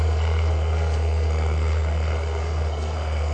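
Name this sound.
tractor engine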